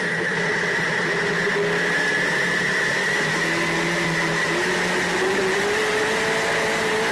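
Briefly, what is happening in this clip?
Dirt-track modified race car's engine running hard, heard from inside the cockpit.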